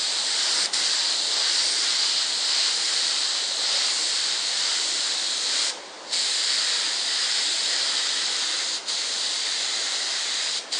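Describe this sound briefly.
Compressed-air paint spray gun spraying paint, a steady hiss of air and atomised paint.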